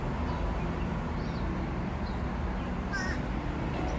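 Outdoor birds calling: small chirps every second or so, and one louder, short call a little after three seconds in, over a steady low background rumble.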